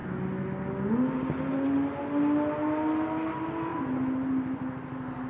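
Go-kart engine running on the track: its pitch jumps up about a second in, climbs slowly, then drops back a little about four seconds in.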